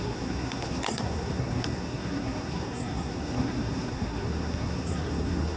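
Pileated woodpecker pecking at a hole in a tree trunk: a few sharp, irregular knocks in the first two seconds, the loudest pair about a second in. Faint, short, high chirps of a small bird come about three and five seconds in.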